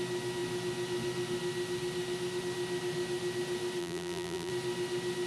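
Noctua A12x25 120 mm fan running at full speed, about 2130 RPM, on an open test stand: a steady whir with a clear hum tone that wavers evenly about eight times a second.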